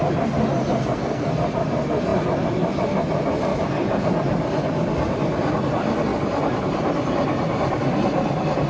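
G-scale model steam locomotive running slowly across a wooden trestle, a steady mechanical running sound over a busy hall's background din.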